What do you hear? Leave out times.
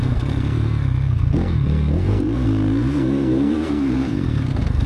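GasGas 450 motocross bike's single-cylinder four-stroke engine, a newly built race engine, revving hard and backing off over and over as it is ridden.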